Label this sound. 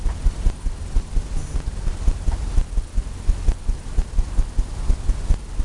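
paintbrush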